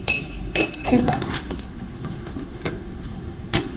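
A measuring spoon clinking twice against the rim of a large ceramic mug with a short ring, as tablespoons of flour are tapped in, and one more sharp click near the end.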